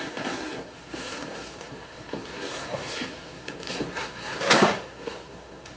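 Handling noises of a flat box being picked up and carried, with soft knocks and footsteps and one louder, short scraping rustle just before four and a half seconds in.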